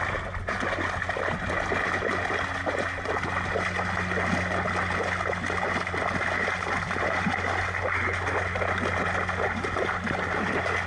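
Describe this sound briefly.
A Doberman pawing and splashing in shallow water.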